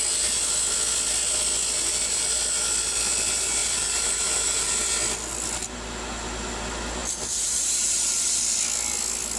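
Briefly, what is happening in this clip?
Wood lathe running steadily while a thin parting tool cuts into the spinning wooden chess piece, a hissing scrape of the cut that comes and goes in three long spells. This is a parting cut, the piece being cut nearly through to separate it from the stock.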